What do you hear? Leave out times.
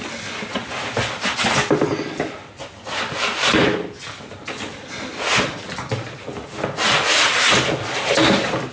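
Cardboard shipping box being unpacked by hand: flaps folded back and a boxed laptop slid out against cardboard and foam, a run of irregular scraping and rubbing with a couple of sharper knocks.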